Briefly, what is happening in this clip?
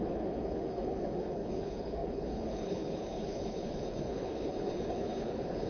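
MBTA Orange Line Hawker Siddeley 01200-series subway car running at speed, heard from inside the car.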